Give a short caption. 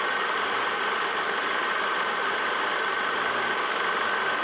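Steady running noise of an 8mm film projector: an even hiss with a constant high whine that does not change at all.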